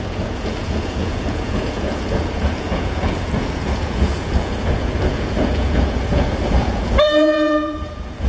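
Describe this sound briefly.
NJ Transit commuter train running through the station: a steady low rumble and rattle of the passing cars.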